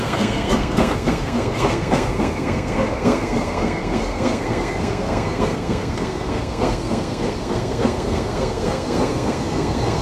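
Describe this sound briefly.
Narrow-gauge steam locomotive pulling away.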